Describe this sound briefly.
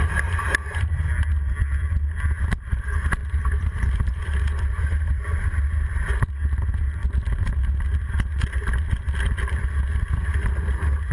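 Mountain bike riding fast down a dirt singletrack, heard through a handlebar-mounted GoPro: a steady deep rumble of wind buffeting and tyres on dirt, with scattered small knocks and rattles from the bike.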